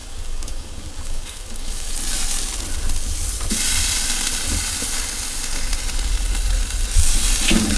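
Marinated meat sizzling as it fries, a steady hiss that swells about two seconds in and again near the end.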